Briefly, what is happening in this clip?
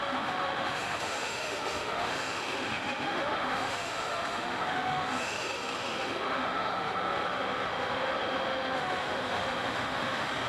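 Wood lathe spinning a long wooden sofa-leg blank while a hand-held turning chisel scrapes and cuts it, shavings flying off. There is a steady scraping rasp of steel on wood over the lathe's hum, which wavers up and down, and bursts of sharper cutting noise come and go.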